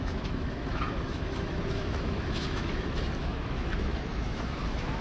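Busy city street ambience: a steady low rumble of traffic with faint scattered voices and occasional short clicks.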